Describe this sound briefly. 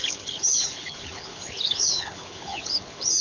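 Common babblers chirping at the nest, a run of short high chirps.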